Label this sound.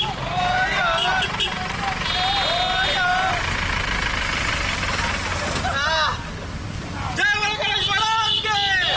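vehicle horn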